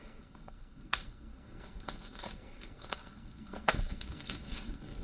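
Plastic shrink-wrap film crinkling and tearing as it is peeled off a cardboard CD sleeve, in scattered sharp crackles, with a light knock about three and a half seconds in.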